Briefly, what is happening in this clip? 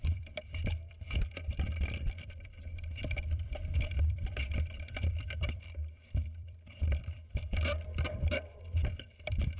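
Mountain bike ride noise on a frozen, bumpy trail: a steady low wind rumble on the action-camera microphone, with frequent clicks and knocks from the bike rattling over roots and ruts.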